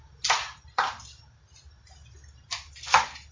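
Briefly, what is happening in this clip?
Kitchen knife cutting through crisp mustard-green leaves and stalks onto a plastic cutting board. About a dozen sharp cuts come in short runs, with brief pauses between them.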